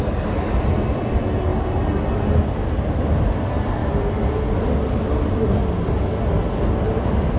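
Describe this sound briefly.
Escalator running, heard from on its moving steps: a steady low mechanical rumble with the general noise of a shopping centre around it.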